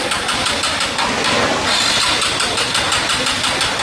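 Small motorbike engine running with a regular putting beat, about six a second, with a short hiss about two seconds in.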